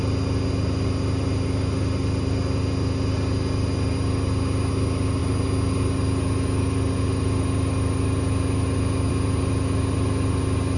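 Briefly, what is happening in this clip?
Zanussi IZ161W washing machine on a spin at high speed, its drum and motor giving a steady hum that holds one pitch throughout.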